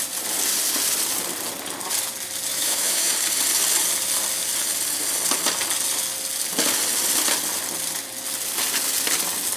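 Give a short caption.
Vacuum cleaner sucking up a pile of crunchy debris.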